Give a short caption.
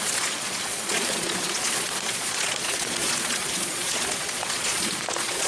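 Steady rain falling in the woods, with scattered sharp drips close by, as someone walks over wet moss and leaf litter.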